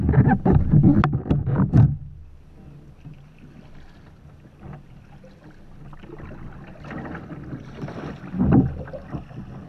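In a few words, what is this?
kayak paddling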